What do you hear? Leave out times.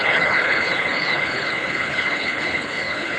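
An Airbus A320-214's CFM56 jets on final approach, heard as a steady rushing noise with a high whine.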